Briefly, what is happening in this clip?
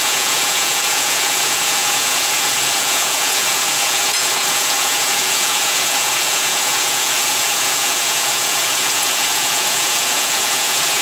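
Chicken pieces frying in a pan, a steady sizzling hiss as the water from the chicken cooks off.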